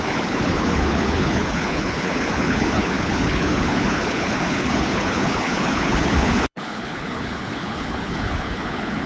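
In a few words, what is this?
ocean waves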